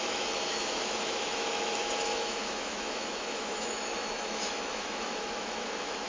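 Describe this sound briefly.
S-Bahn train running along the track, heard from the driver's cab.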